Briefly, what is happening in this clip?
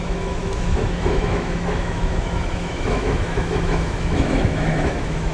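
Wheels of a low-slung camera rig rolling across a polished concrete floor: a steady rumble with light clatter and a faint steady hum.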